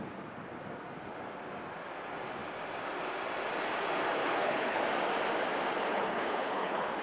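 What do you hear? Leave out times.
Swiss electric locomotives of a train passing close by at speed.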